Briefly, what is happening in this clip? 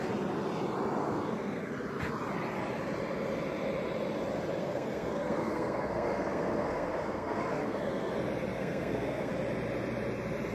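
Hand-held propane torch burning with a steady hiss as its flame scorches the surface of cedar wood. The sound shifts a few times as the flame is moved over the carving.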